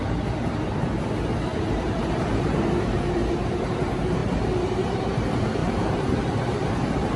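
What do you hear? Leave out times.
Keihin-Tohoku Line E233 series electric commuter train running along the platform: a steady rumble of wheels and running gear.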